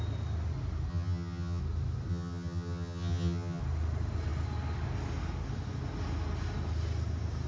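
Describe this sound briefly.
Freight train of loaded open hopper cars rolling past close by: a steady, loud rumble of wheels on rail.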